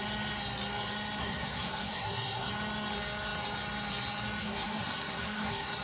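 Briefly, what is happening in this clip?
Small electric motor of a mini washing machine for makeup sponges and brushes running steadily, churning water with a makeup brush in the drum.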